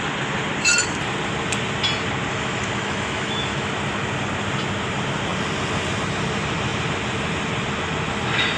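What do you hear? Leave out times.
Steady din of heavy construction machinery running.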